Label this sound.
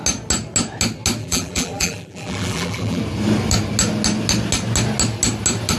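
hammer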